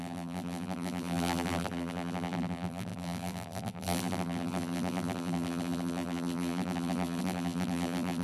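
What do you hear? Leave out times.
A 27-litre Rolls-Royce Meteor V12 tank engine running through short open stub exhausts.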